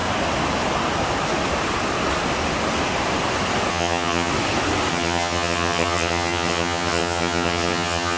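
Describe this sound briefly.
Steady rushing of a river in the gorge below, an even noise without breaks.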